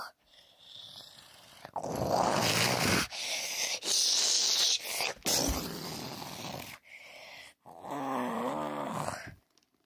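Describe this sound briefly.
Monster roars and growls voiced for fighting toy monsters.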